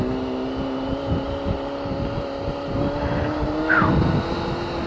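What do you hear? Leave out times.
Sport motorcycle engine running at a steady cruising speed.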